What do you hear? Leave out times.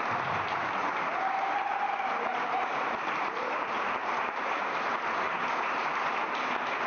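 Audience applause: many people clapping steadily.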